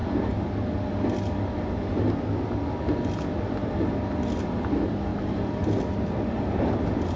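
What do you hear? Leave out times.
Running noise of a JR West 221 series electric train at speed, heard from on board.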